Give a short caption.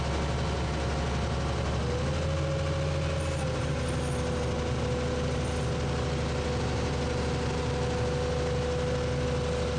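Wheel loader's diesel engine and drivetrain running steadily while driving, heard from inside the cab.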